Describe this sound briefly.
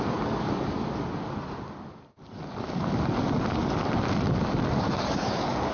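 Strong wind buffeting the microphone over the steady jet noise of an airliner on the runway.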